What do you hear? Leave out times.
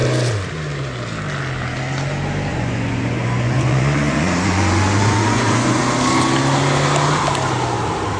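A motor vehicle driving past.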